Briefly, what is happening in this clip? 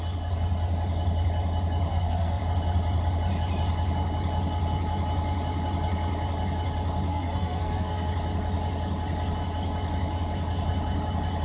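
EMD GT22CW diesel-electric locomotive's two-stroke diesel engine running with a steady low drone as the train starts to depart, slowly growing louder as the locomotive begins to move past.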